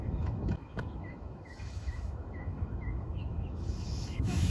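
Outdoor ambience: two sharp clicks near the start as a small tin is set down on wooden decking, then a bird chirping a quick series of short notes about a second in, with bursts of hiss and a steady low rumble underneath.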